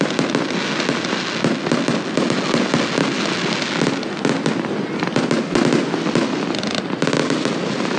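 Aerial fireworks bursting in a rapid, irregular string of bangs and cracks, several a second, with a dense flurry of crackling about seven seconds in.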